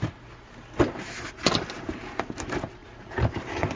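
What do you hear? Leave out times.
Cardboard shipping box being handled and turned over on a workbench: an irregular run of knocks and scrapes, with heavy fishing reels shifting and clunking loose inside it, packed without padding.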